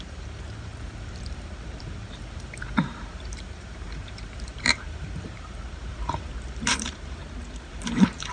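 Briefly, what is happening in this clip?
A person eating noodles: chewing and slurping, with short clicks of fork tines against a plate now and then, over a steady low hum.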